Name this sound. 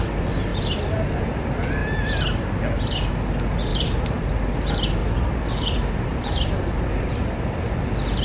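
bird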